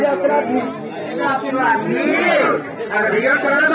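Speech: performers' voices talking, with one voice sweeping up and then down in pitch about two seconds in.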